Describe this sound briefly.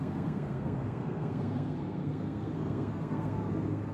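KRL commuter electric train running with a loud, steady rumble.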